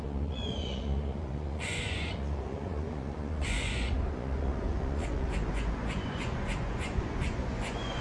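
Gray squirrel barking: harsh, raspy "quaa" calls about two seconds apart in the first half, then a rapid run of short "muk-muk" chucks at about five a second, the squirrel's agitated alarm calling.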